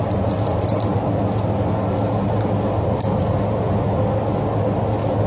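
Light scattered clicks and ticks from hands handling a velcro strap, in small clusters, over a steady low hum in the room.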